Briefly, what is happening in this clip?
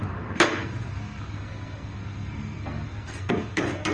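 A hammer striking, nailing thin wooden battens onto a plank panel. It starts with a few separate blows.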